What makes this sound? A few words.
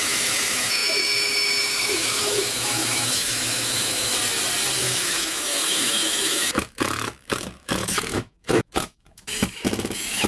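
power tools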